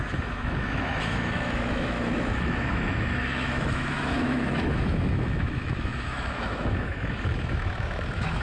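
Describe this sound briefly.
Engine of a homemade 4x4 tractor running while it drives, its pitch climbing and dropping several times as the throttle changes. A thin high whine rises and falls over it.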